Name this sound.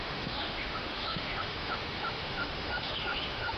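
turkey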